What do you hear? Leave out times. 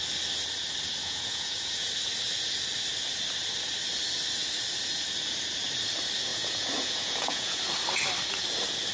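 Steady high-pitched insect chorus, with a few short sharp clicks.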